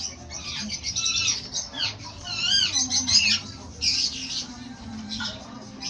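African lovebirds squawking in quick, harsh, repeated calls, with a run of warbling chirps that rise and fall in pitch about halfway through.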